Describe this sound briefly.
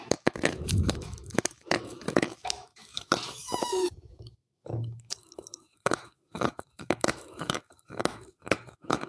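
Slate pencil being bitten and chewed right at a lavalier microphone held to the mouth.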